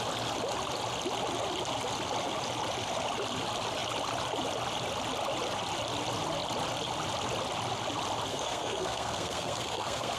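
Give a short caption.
Shallow creek flowing over rocks: a steady, even rush of running water.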